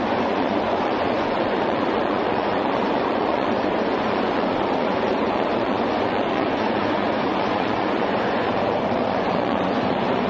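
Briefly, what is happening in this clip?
RS-25 liquid-hydrogen/liquid-oxygen rocket engine firing steadily in a static test fire: a continuous, even rushing noise that holds level with no change.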